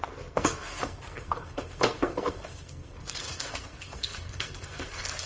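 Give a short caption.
Cardboard trading-card hobby box being opened by hand: scattered taps and clicks as it is handled.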